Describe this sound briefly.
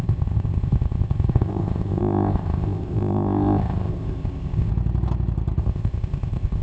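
Can-Am Outlander ATV engine running and revving as the quad approaches and passes close by.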